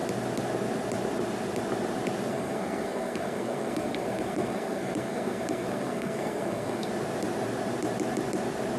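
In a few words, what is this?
stylus tapping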